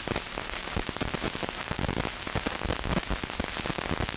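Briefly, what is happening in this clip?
Steady hiss and dense crackle of an old film soundtrack, with a faint hum under it.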